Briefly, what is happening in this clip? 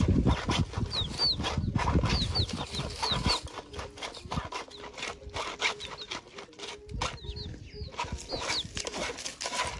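Passion fruit pulp and sugar being rubbed and scraped through a plastic sieve with a knife blade, pressing out the juice.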